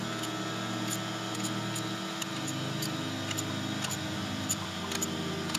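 Sharp metallic ticks, irregular at about one or two a second, from a hand ratchet wrench being worked on the rocker-arm and cylinder-head nuts, over a steady low hum.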